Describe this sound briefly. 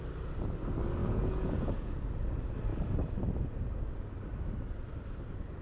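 Yamaha NMAX 155 scooter with a modified exhaust riding slowly in traffic, its engine note rising and falling a few times over a low wind rumble.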